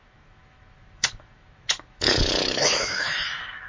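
A woman's long, raspy, strained vocal noise, nearly two seconds, about as loud as her speech. It comes after two brief sharp sounds and fades out near the end.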